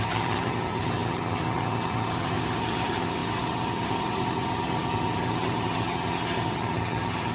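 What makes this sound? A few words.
spray can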